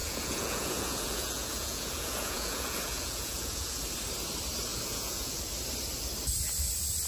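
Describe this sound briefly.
Outdoor ambience across several cuts: wind and footsteps on a leaf-covered forest path.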